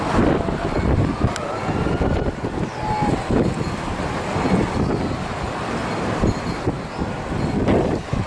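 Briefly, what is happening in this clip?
Emergency vehicle siren wailing.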